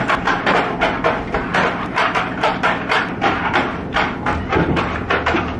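ChomChom pet-hair roller being pushed back and forth over chair seats: quick repeated strokes, about three to four a second, with a dull knock about four and a half seconds in.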